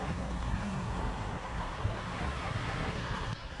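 Steady road traffic noise from motorcycles and cars, with a low rumble of wind, picked up by a camera on a moving bicycle. The hiss thins out abruptly near the end.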